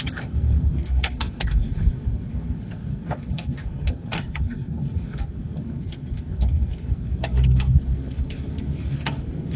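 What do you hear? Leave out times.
Steady low rumble of a car's tyres and engine on a wet road, heard from inside the cabin, with scattered sharp ticks of raindrops striking the windscreen at irregular intervals.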